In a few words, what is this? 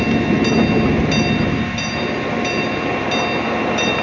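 train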